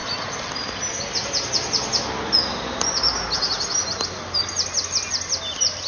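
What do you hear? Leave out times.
Carp splashing at the surface of a canal.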